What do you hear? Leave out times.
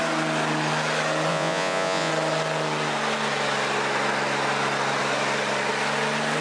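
Lifted Cummins-diesel pickup doing a burnout: the engine is held at steady high revs, with a hiss of spinning tires underneath.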